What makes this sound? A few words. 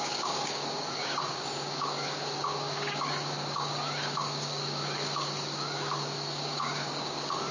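animal call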